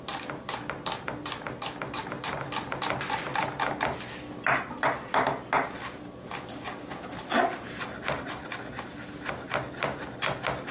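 Chef's knife chopping fresh garlic cloves on a wooden cutting board: a quick, uneven run of knife taps on the wood, with a few louder strikes in short runs.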